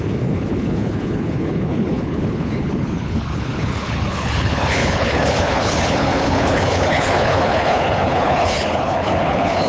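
Amtrak passenger train with a diesel locomotive crossing a steel railway bridge, starting as a low rumble. From about halfway through, the wheels clack over the rail joints with a steady high ring as the locomotive and Talgo cars pass close by.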